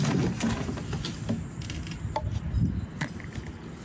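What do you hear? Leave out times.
Irregular knocks, clinks and clatter of tools and metal hardware being handled during a hands-on install, with a few busier stretches of scraping and rattling.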